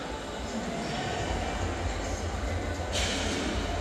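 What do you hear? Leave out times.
Busy gym room noise.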